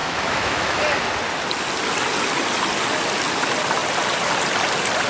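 Muddy floodwater running steadily: a continuous, even wash of flowing-water noise.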